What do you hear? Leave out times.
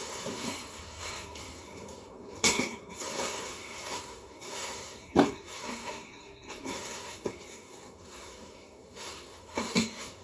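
Irregular clinks and knocks of hard household items being handled and set down, a dozen or so scattered sharp strikes over a low steady background.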